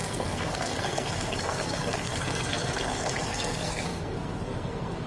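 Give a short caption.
Water from a small circulation pump splashing and bubbling into a plastic tank, over a steady low hum.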